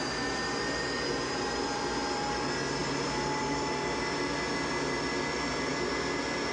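Monarch 10EE toolroom lathe, driven by a 5 hp thyratron vacuum-tube variable-speed drive, running with its spindle at high speed: a steady whine made of several high tones over an even mechanical hum, as it warms up and splashes oil through the headstock and gearbox.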